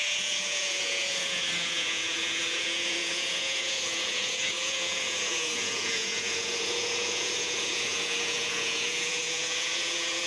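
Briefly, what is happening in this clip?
Electric angle grinder running continuously with its disc worked over a wooden plank to grind the surface flat. Its motor whine sags and wobbles in pitch as the disc bears on the wood, over a steady hiss of abrading wood.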